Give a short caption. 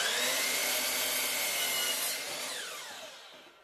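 Electric saw starting up with a rising whine and cutting through a wooden board.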